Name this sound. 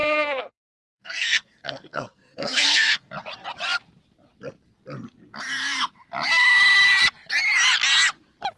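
farm animals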